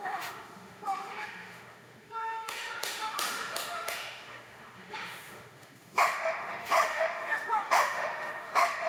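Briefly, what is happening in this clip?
A dog barking.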